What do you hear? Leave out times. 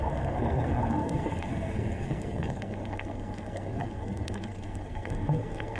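Underwater ambience heard through a GoPro's waterproof housing: a muffled, steady rush of water, with louder swells now and then.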